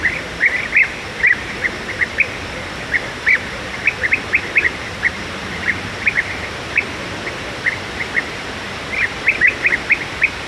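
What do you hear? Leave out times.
European bee-eaters calling.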